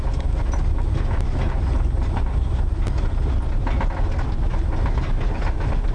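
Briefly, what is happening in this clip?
GMC truck driving slowly over a bumpy dirt trail, heard from inside the cab: steady engine and drivetrain noise with frequent knocks and rattles.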